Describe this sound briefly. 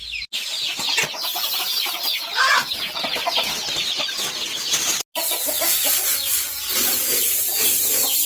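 Poultry in the background: a dense chorus of high-pitched chick cheeping with clucking, over a low hum.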